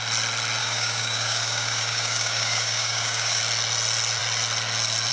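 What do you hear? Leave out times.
Vintage Minneapolis-Moline tractor engine running at full throttle under load as it drags a weight-transfer pulling sled, a loud, even drone holding one steady pitch.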